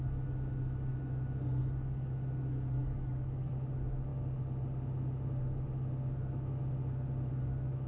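Hyundai excavator's diesel engine running at a steady speed, heard from the operator's cab.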